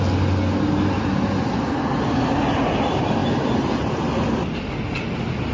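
Road traffic noise: a motor vehicle's engine hums close by and fades out about a second in, leaving a steady traffic rumble.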